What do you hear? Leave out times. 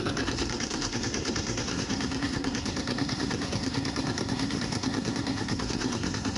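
15 kg top-loading washing machine spinning its tub at high speed on spin: a steady motor-and-drum hum with a fast, continuous rattle.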